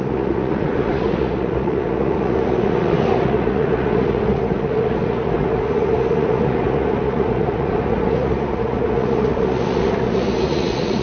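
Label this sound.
turn signal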